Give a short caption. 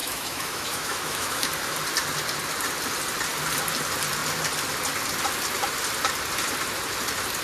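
Steady rain pouring down: an even, dense hiss with scattered drop ticks.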